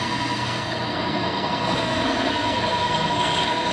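Vertical milling machine running with an end mill in the spindle: a steady motor hum with a thin steady whine, growing a little louder and brighter about two seconds in.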